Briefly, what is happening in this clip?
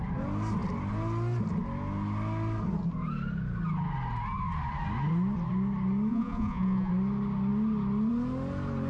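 Nissan 350Z's V6 engine revving up and down over and over while drifting, with tyres squealing, heard from inside the cabin.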